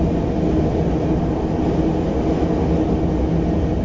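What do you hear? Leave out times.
Cabin noise of a Pilatus PC-12's single Pratt & Whitney PT6A turboprop running at taxi power, a steady drone with a faint high whine and no rise in power.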